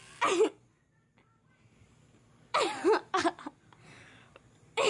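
Small Chihuahua-type dog barking four short times at a handheld electric fan held up to it, two of the barks close together. The fan's faint buzz stops about a second in.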